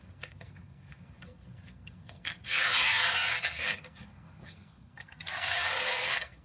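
Two rasping scrapes of about a second each, a few seconds apart, with a few light clicks before them: hardware being slid and scraped along a powered running board as it is readied for mounting.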